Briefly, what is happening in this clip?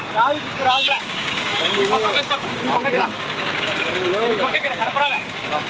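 Busy street ambience.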